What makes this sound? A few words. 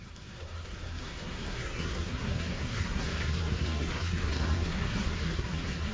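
pouring water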